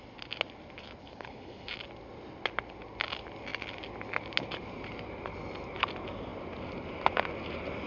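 Road train's tipper trailers rolling slowly past: a low rumble of tyres and running gear that grows steadily louder, dotted with scattered sharp clicks and crackles. A faint high whine joins in over the last couple of seconds.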